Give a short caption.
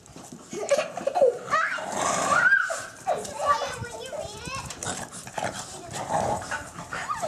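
A dog whining and yipping in short rising and falling cries, mixed with children's voices.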